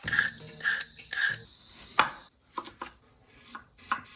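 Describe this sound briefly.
Kitchen knife chopping a red onion on a wooden cutting board.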